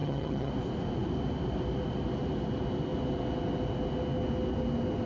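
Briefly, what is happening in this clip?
Steady cabin noise inside an Airbus A320neo in flight: a loud, even rush of air and engine hum.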